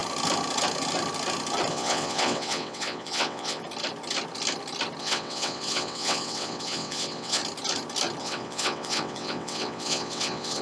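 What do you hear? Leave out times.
Electric sewing machine stitching slowly, its motor whining steadily under the clicking of each needle stroke.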